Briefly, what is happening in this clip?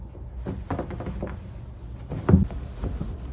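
A large piece of stiff white fabric being lifted, flipped and smoothed flat on a table, rustling as it is handled, with a few soft knocks against the table.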